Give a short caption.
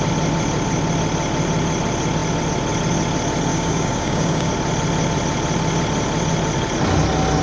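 1991–92 bus's diesel engine heard from the back seat inside the cabin, idling steadily.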